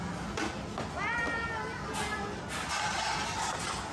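A few sharp knocks and clinks of plastic serving dishes and their lids being handled on a tabletop, over a constant murmur of voices.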